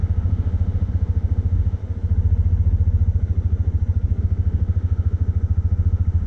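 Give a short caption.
Auto-rickshaw's small engine running steadily, heard from on board.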